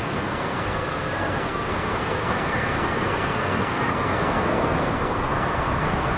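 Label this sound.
jet engine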